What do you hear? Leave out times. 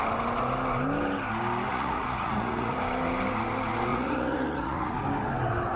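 BMW E46 Compact drift car heard from inside the cabin, its engine revving up and down again and again while the tyres squeal and skid through a drift.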